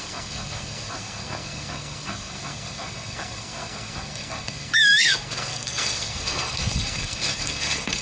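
A dog panting with quick, regular breaths, then a short, loud, high-pitched whine with a wavering pitch about five seconds in. Dogs' paws then scuffle through dry fallen leaves.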